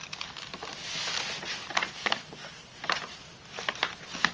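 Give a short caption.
Brown paper shopping bag crinkling and rustling in irregular bursts as a cat rubs its head against it and paws at it.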